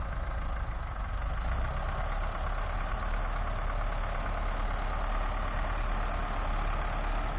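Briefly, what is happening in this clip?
1976 Ford 5700 tractor's 3.8-litre four-cylinder diesel engine running loudly and steadily under load, pulling a two-furrow reversible plough through the soil.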